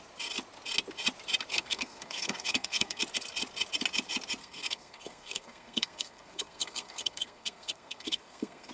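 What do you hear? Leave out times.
A chisel paring a wooden cup blank by hand: a long run of short, crisp cutting strokes as shavings come off the wood.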